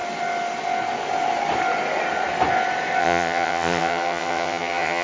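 Hankai Tramway car 706 pulling away from the platform on its rails, with a steady electric whine and a background rumble. Its wheels clack over the track about two and a half seconds in and again, louder, near the end.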